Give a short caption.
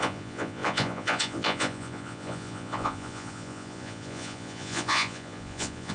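Hand tools tightening the screws that fix a fence rail to a table saw: irregular sharp metallic clicks and clinks in short clusters, with pauses between, over a steady faint low hum.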